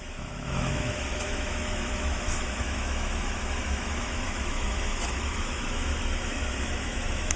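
Steady machine hum and hiss of running grow-tent hydroponic equipment, with a few faint ticks.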